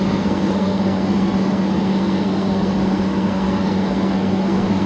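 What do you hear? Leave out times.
A steady low hum over a faint even hiss, unchanging throughout, with no distinct events.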